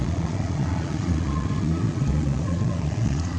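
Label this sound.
traffic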